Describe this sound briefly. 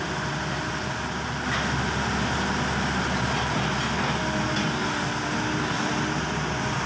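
Hydraulic crawler excavator running steadily with a low engine drone, with a few short knocks as the bucket works a tyre.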